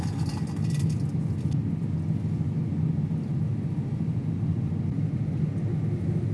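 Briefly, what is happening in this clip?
Combine harvester running steadily while cutting soybeans, its engine and threshing drone heard inside the cab.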